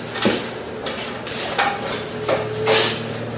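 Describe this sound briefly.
Deer hide being cut and pulled away from the hanging carcass: irregular short tearing and scraping sounds.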